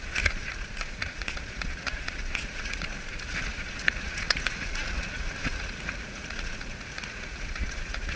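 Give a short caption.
Mountain bike ridden fast over a grassy dirt track: a steady rumble of the tyres and wind on the microphone, with scattered clicks and rattles from the bike over bumps.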